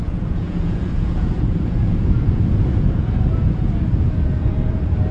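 Steady wind noise on the microphone mixed with the low rumble of boat engines and surf, with faint high wavering tones above it.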